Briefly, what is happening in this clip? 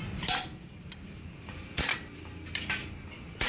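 Hand hammer striking the steel hub of a harvester roller, about six uneven metal-on-metal blows, one of them ringing on briefly.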